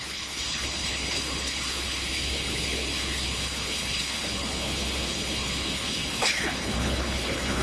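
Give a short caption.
DL class diesel-electric locomotive hauling a freight train past, its engine rumble and the rolling of wheels on rail growing louder as it approaches.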